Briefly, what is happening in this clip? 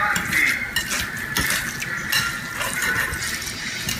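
Wire whisk stirring a thick mashed-cauliflower mixture in a glass bowl.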